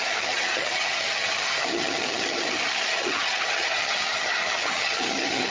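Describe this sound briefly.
Tap water running steadily into a bathroom sink, a constant hiss.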